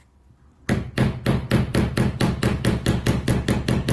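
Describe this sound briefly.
Small hammer tapping a slotted roll pin into the base of a Bren 2 folding charging handle.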